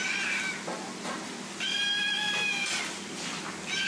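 A nine-week-old kitten mewing twice: a short high mew just after the start, then a longer, steady one about two seconds in.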